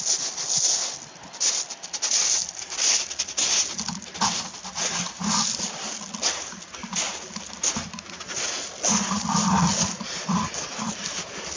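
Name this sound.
shingle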